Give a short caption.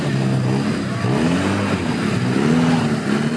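Off-road 4x4 trial vehicle's engine revving up and down again and again in short bursts, working the vehicle over the course obstacles.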